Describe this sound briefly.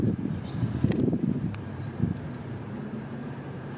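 Road traffic.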